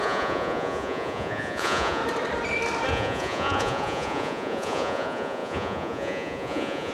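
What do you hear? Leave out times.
Badminton rally.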